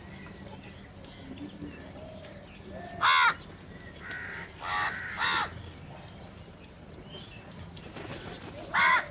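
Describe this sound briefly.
House crows cawing.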